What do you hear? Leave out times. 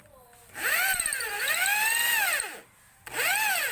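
Handheld electric drill boring into a wooden block: the motor whine rises and falls as the trigger is squeezed and eased, in three runs with short pauses between, the last one rising and holding steady. A single click comes just before the first run.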